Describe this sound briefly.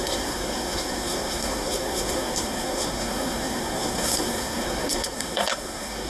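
Faber-Castell India ink pen drawing on a collaged paper page, its tip faintly scratching.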